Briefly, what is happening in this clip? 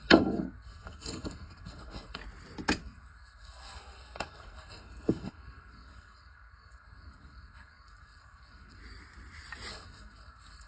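Small clicks and sharp knocks of a die-cast metal toy tractor body and a small screwdriver being handled, tapped and set down on a workbench, scattered irregularly.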